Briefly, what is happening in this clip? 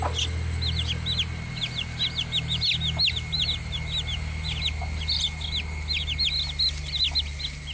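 Several newly hatched chicks peeping nonstop: rapid, high calls that each drop in pitch.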